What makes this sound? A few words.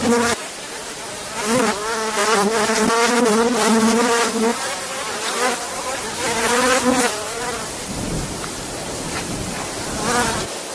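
buzzing tone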